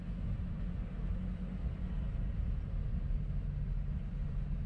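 Car engine and road noise heard inside the car's cabin, a steady low drone while cruising at about 22 km/h.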